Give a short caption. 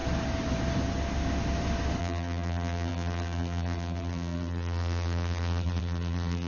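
Motorboat engine running steadily at towing speed, with a whine in its note over a steady rush of wind and water.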